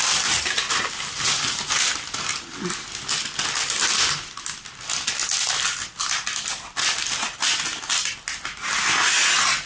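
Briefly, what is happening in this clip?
Sheet of baking paper rustling and crinkling in repeated short bursts as it is handled and cut with a craft knife.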